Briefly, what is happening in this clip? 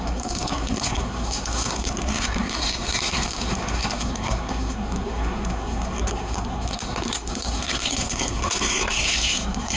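Clear plastic shrink wrap on a Blu-ray case being torn and crinkled off by hand: irregular sharp crackles and ticks with a few louder snaps. A steady low hum sits underneath.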